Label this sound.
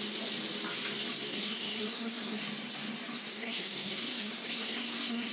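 water tap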